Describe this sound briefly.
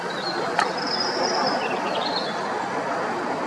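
Outdoor morning ambience.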